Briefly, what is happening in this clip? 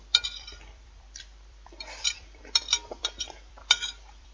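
Cutlery clinking and scraping against a plate in short, irregular strokes, typical of eating a meal with knife and fork.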